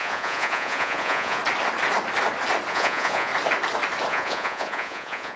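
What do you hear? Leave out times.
Audience applauding: a few scattered claps.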